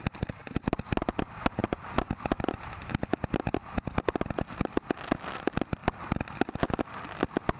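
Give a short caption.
Fireworks finale.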